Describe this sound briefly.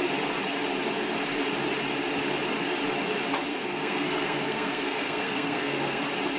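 Electric stand mixer running steadily, mixing biscuit dough in its stainless steel bowl.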